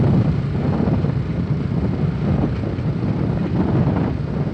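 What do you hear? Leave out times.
A motor vehicle's engine running at a steady cruising speed, a constant low hum, with wind gusting on the microphone now and then.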